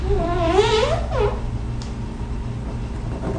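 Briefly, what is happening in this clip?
Paper being creased and smoothed by hand on a tabletop, with a few sharp taps, over a steady low hum.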